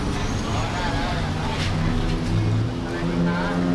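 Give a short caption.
Voices of people talking, not clear enough to be transcribed, over the steady engine noise of passing road traffic.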